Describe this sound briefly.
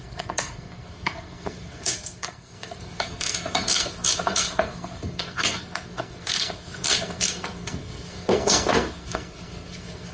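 Irregular clicking and light clatter of hand tools and plastic fasteners being worked loose in an engine bay.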